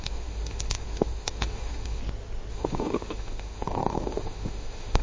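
An empty stomach growling after a 22-hour fast, picked up close to the belly: a low steady rumble with two short gurgles about two and three and a half seconds in, and a few faint clicks.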